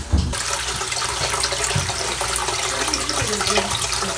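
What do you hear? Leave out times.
Water splashing and dripping as live shrimp are scooped with a wire hand net and tipped into a plastic basket.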